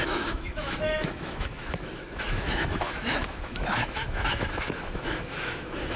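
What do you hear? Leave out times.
Running footsteps and ball touches on artificial turf close to a body-worn camera, with the wearer's breathing and brief shouts from players.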